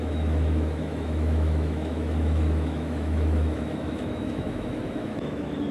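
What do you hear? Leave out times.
Loud machinery running steadily.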